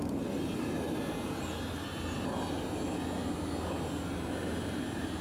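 Electric heat gun running, a steady whir of its fan with rushing hot air, after a brief click just after the start. It is aimed at a stiff wheel hub cap on a riding mower to soften it.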